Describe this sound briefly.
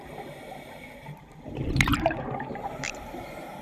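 Scuba regulator breathing heard underwater through a camera housing.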